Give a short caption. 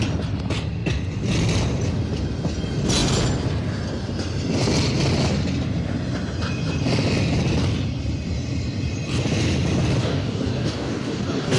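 Double-stack intermodal freight train's well cars rolling past close by: a loud, continuous rumble of steel wheels on rail.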